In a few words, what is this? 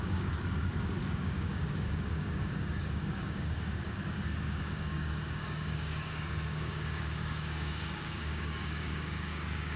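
diesel locomotive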